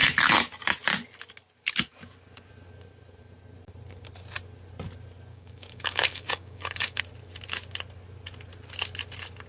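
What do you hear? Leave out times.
Clear plastic packaging and bubble wrap crinkling and rustling in hands, with scattered light taps on the desk.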